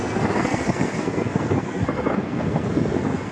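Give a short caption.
Rough sea surf breaking and washing over concrete rubble at the shoreline, a steady unbroken rush, with strong wind buffeting the microphone.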